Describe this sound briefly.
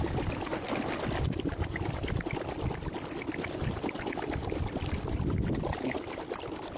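Kayak paddle strokes in canal water: the blades dip in and water pours and trickles off them in an uneven rhythm.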